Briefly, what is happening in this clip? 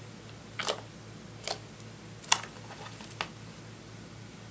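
Clear slime mixed with white eyeshadow being kneaded and pressed by hand.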